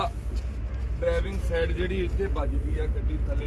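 People talking in short phrases over a steady low rumble.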